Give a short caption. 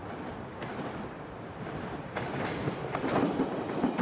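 London Underground 1983 Tube Stock train passing.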